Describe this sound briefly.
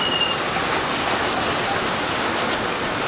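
Small birds chirping over a steady background hiss.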